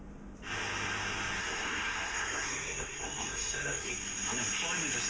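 Eddystone S680X valve communications receiver coming on air. About half a second in, a rush of static hiss starts with a low hum under it. From about two and a half seconds in, a broadcast voice comes through the hiss with a faint high whistle. This shows the receiver is still working after its voltage checks.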